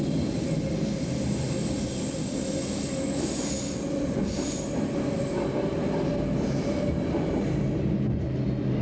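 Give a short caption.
Stockholm Metro C6 train running through a tunnel, heard from inside the car: a steady rumble of wheels on rail, with thin high wheel squeals coming and going.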